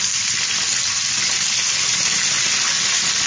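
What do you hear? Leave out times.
Oats-coated chicken pieces deep-frying in hot oil in a heavy black kadai, a steady sizzle, while a spatula turns the pieces over.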